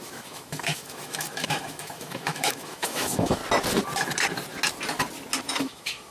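Hand tools clicking and clinking on metal as a gloved hand works a nut and fittings on a 1946 Ford 2N tractor's starter motor: scattered sharp metallic clicks, several a second, dying away near the end.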